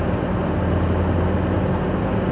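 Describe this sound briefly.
Scania 164L 580's V8 diesel engine running steadily, heard from inside the cab on a downhill run, its drone slowly rising in pitch.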